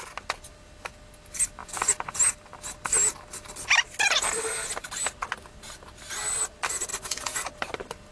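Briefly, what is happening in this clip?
Wooden model parts being handled and fitted together on a workbench: many quick clicks, taps and knocks of cut plywood pieces.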